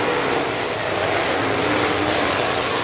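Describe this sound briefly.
A field of dirt late model race cars running at speed, their V8 engines loud and steady, with the engine notes wavering as the cars go by.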